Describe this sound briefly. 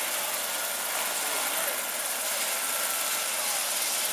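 Air-ambulance helicopter running on the ground with its rotors turning: a steady turbine and rotor noise.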